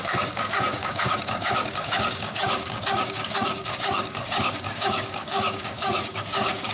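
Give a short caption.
Old horizontal stationary diesel engine with a large flywheel running under way, with a steady, quick, regular beat.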